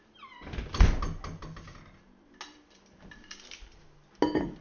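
A wooden interior door squeaks on its hinge with a short falling pitch, then shuts with a heavy thud about a second in. Near the end, an insulated steel water bottle is set down on a wooden table with a sharp knock.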